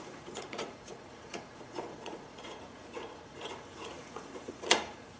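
Small metal clicks and light scraping as M6 threaded rods are worked by hand through a Honda carburetor and choke linkage and started into the engine's threads, with one sharper click about four and a half seconds in.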